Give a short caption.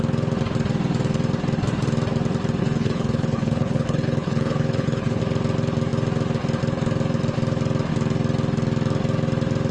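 Small gasoline engine on a drift kart, running steadily.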